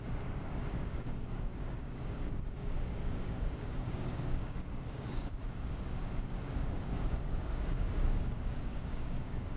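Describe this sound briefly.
Business jet's twin rear-mounted turbofans at takeoff power on the takeoff roll and climb-out, a steady rumble with a held hum.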